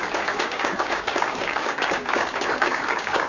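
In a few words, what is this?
applause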